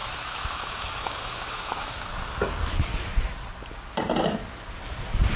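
Rotini, mushrooms and onion sizzling in a nonstick pot as tomatoes are added and worked in with a wooden spatula. A few knocks of the spatula against the pan and a brief clatter about four seconds in.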